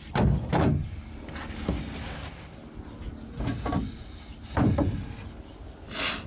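A tool and wooden strips being set down and moved about on a sheet of OSB: a few hard wooden thuds, two close together about half a second in and another about five seconds in, then a short scrape about six seconds in.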